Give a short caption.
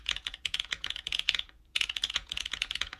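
Steady typing on a Matrix Lab 8XV 2.0 Add tenkeyless mechanical keyboard with lubed, well broken-in Cherry MX Black Hyperglide linear switches, an aluminium top-mount plate and GMK keycaps: a dense stream of keystroke clacks with a few brief pauses.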